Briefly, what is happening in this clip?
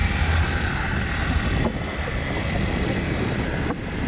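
Motorbike riding along a street: a steady mix of engine and wind noise.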